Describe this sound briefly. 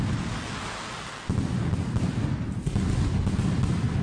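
Aerial fireworks display: dense crackling and popping of bursting shells in waves.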